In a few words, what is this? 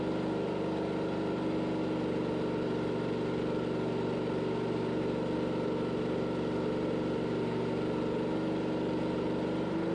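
tractor engine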